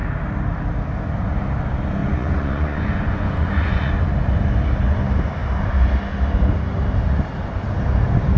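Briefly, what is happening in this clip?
Airbus A330-323's two Pratt & Whitney PW4000 turbofans at takeoff thrust as the airliner lifts off and climbs away: a continuous deep rumble.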